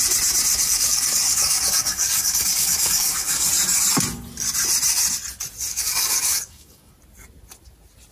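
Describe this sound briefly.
Brake caliper and disc being cleaned: irregular rubbing strokes of a cloth wiping the caliper.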